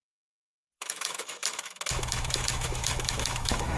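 Typewriter keys striking in a quick, uneven run of about four clicks a second, starting about a second in, as a title is typed out letter by letter. A low steady hum joins under the clicks about two seconds in.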